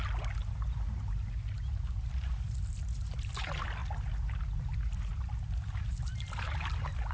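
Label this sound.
water lapping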